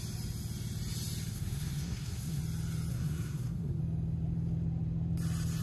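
Turbocharged Infiniti G37's V6 engine idling steadily, heard up close with the hood open.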